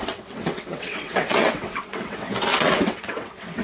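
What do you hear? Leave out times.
A long cardboard box being opened by hand: cardboard flaps and plastic wrapping rustling, crinkling and scraping.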